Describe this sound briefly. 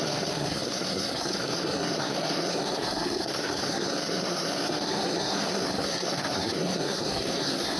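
Helicopter hovering close overhead during a rescue hoist.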